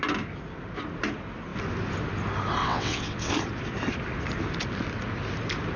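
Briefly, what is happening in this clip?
Scattered light clicks and clinks of a metal fork against the cooking pot and utensils as pasta is lifted out and eaten.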